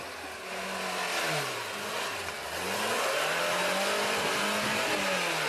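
Lada Niva's engine revving hard, its pitch rising and falling several times, as the Niva claws its way out of a deep mud rut under load. The revving grows louder after the first second.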